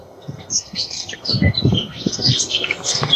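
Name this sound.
songbird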